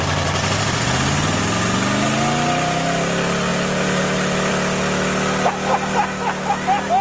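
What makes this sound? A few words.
car engine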